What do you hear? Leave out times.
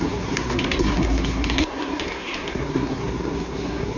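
Pots of stew simmering on the stove while a wooden spoon stirs, with a couple of sharp knocks of a utensil against the pot.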